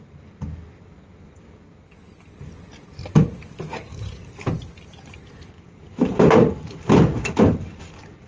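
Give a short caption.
Labrador retriever making short vocal sounds: a few faint ones.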